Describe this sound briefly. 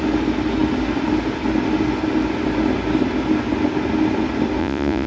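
A steady low mechanical hum over a faint even hiss.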